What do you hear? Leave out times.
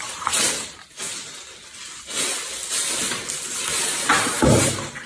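Unboxing handling: plastic packaging bags crinkling and rustling and cardboard boxes being opened and handled, with scattered sharp clicks and knocks.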